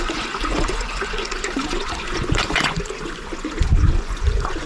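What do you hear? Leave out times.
Running water trickling and splashing.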